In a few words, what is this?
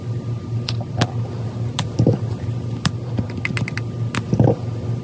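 wire handling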